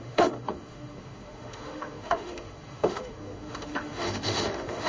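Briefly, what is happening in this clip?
Citroën ZX passenger-side driveshaft's outer CV joint being pushed by hand into the front hub and wheel bearing: metal parts rubbing and scraping as the splined shaft is worked through, with scattered knocks and clicks.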